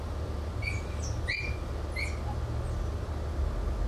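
Four short, high chirps within about a second and a half, over a steady low rumble.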